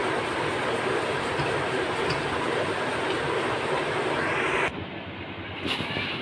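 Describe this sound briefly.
Garden pressure sprayer spraying water through its brass nozzle into a stainless steel sink, a steady hiss and splash.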